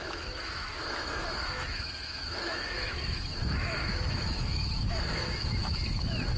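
Countryside ambience: a steady high-pitched trill throughout, several short harsh calls, a few small chirps, and a low rumble that grows louder about halfway through.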